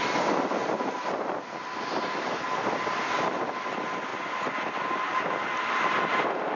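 Boeing 777 twin jet engines at takeoff thrust as the airliner lifts off and climbs away: a loud, steady roar with a thin steady whine running through it.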